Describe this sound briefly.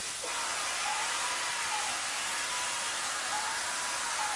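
Unimig Razor Cut 45 plasma cutter on a CNC table cutting holes in 1.6 mm (16-gauge) steel plate.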